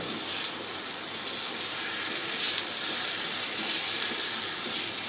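Semolina-and-egg batter sizzling in hot ghee on a tawa: a steady frying hiss that grows a little louder midway.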